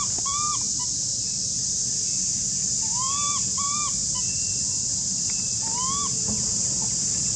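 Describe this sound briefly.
A steady high-pitched insect drone.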